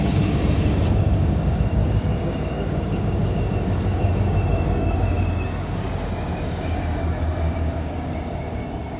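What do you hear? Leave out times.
Freight train rolling slowly past with its wheels squealing on the rail.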